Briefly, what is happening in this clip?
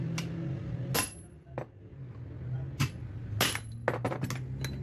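Hammer striking a steel sleeve over an electric water-pump motor's rotor shaft, driving the worn-out ball bearings off the shaft.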